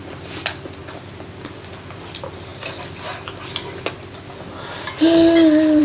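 Light clicks and taps of a fork and fingers on steel plates during a meal. About five seconds in, a young child's voice comes in with one long, slightly falling hum-like tone lasting about a second.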